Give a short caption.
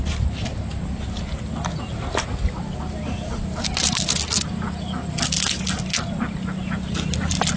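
Ducks quacking intermittently, with scattered short clicks and rustles from a cast net being handled.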